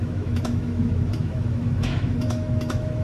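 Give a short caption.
Irregular clicks of a computer mouse and keyboard, about a dozen, over a steady low hum, as edges are selected and deleted in the 3D software.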